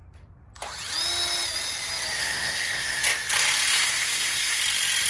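Cordless power driver driving a screw into galvanized steel frame tubing. The motor starts about half a second in, runs steadily for nearly five seconds with a couple of clicks midway, and stops suddenly near the end.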